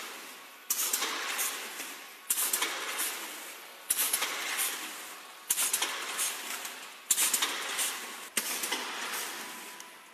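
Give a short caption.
Vertical powder sachet packing machine running in a steady cycle.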